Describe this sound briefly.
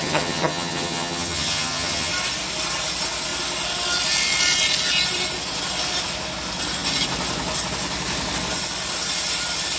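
Homemade engine-driven bandsaw mill running steadily while its blade cuts teak logs into slabs, the cutting hiss rising and falling as the wood is fed through. A few sharp knocks stand out above it.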